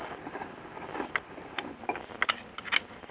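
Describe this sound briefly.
Light, irregular clicks and knocks of handling: a small metal clock part being set down and shifted about on a wooden workbench.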